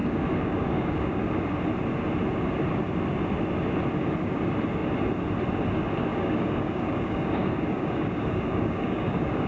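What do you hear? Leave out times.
Steady low rumble inside the cabin of a Boeing 747 airliner taxiing, its engines running at low power.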